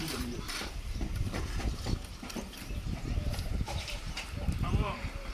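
Building-site noise: irregular knocks and clatter over a low rumble, with a voice heard briefly about four and a half seconds in.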